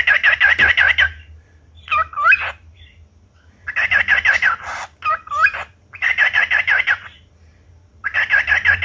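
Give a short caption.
Male cockatiel singing and calling for a mate.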